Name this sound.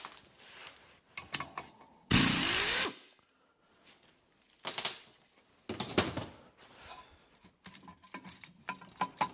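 power tool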